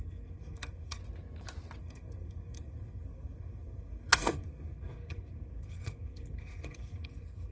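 Scattered small clicks and crackles as a glued-down electrolytic capacitor is rocked by hand and worked loose from a circuit board, with one sharper crack about four seconds in as the old glue gives way. A low steady hum lies under it.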